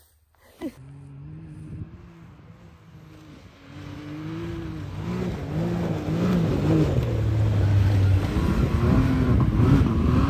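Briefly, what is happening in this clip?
Can-Am Maverick side-by-side engine revving up and down as it slides around in circles on snow.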